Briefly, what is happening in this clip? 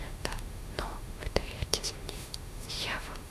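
A woman whispering close to the microphone, a soft breathy whisper broken by many small clicks.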